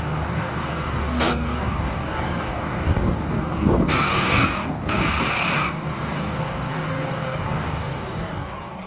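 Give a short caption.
Dresser 520C wheel loader's Cummins diesel engine running under work.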